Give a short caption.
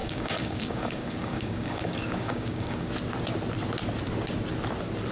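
Spatula stirring thick chocolate batter in a glass bowl.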